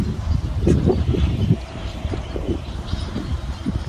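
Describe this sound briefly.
Wind rumbling on a handheld phone's microphone during a jog, with the runner's footsteps and breathing.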